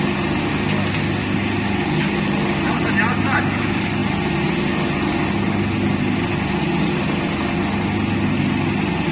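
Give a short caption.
Steel-strip spiral coiling machine running as its powered rollers bend flat strip into a coil. It gives a steady hum with a slow, regular low throb.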